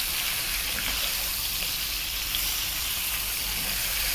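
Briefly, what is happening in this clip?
Chicken strips, onion and bell pepper frying in sunflower oil in a wok over high heat: a steady sizzle while a slotted spoon stirs and turns them, with a few faint scrapes.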